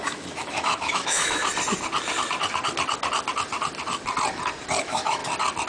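English bulldog panting steadily with his mouth open, a quick, even run of breaths.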